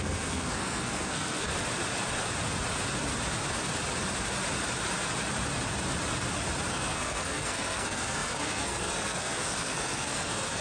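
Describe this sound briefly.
Heavy storm rain falling as a steady, even hiss.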